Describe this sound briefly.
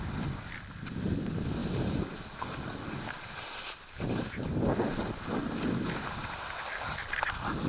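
Wind rushing over a head-mounted camera's microphone during a fast ski descent, with skis hissing and scraping over rough spring snow.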